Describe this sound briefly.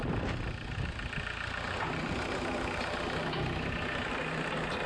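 Homemade 4x4 tractor's engine running steadily.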